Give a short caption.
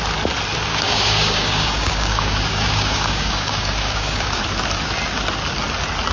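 Steady rain, with rainwater running from a gutter spout into a water butt.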